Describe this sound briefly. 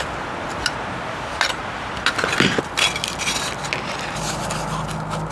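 Rusty metal parts of a Beatrice No.33 paraffin stove clinking, knocking and scraping as the stove is taken apart by hand.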